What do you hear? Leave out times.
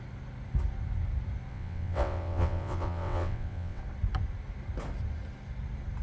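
Small handheld electric grinder sharpening a sawmill bandsaw blade.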